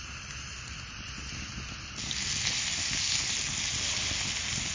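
Raw beef sizzling on a campfire-heated stone slab, a steady hissing sizzle that grows suddenly louder about two seconds in: the stone is hot enough that the meat sears fast.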